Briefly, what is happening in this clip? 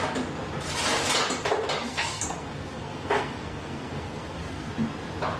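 Tongs scraping and clattering on a metal baking sheet and a stainless steel mixing bowl as cooked chicken wings are pushed off the sheet into the bowl.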